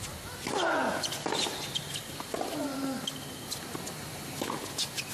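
Tennis rally: sharp racket strikes on the ball, about five in all, a second or two apart. The first two strikes come with short falling grunts from the player hitting.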